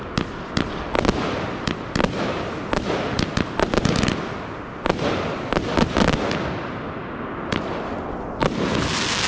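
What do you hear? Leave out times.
An 80-shot, 25mm consumer firework barrage cake firing a long, rapid, irregular run of sharp bangs as its shots launch and break.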